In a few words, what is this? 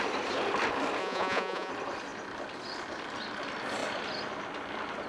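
spinning wheel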